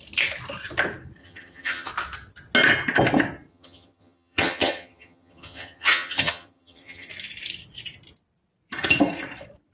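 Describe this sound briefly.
Kitchen utensils and dishes being handled: irregular clinks, knocks and short scrapes, coming in bursts with brief silent gaps between them.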